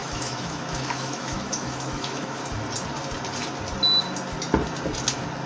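Whole spices (star anise, cinnamon stick, cardamom pods) sizzling in hot oil in a thin wok: a steady hiss with light crackling, and a couple of louder clicks about four and a half seconds in.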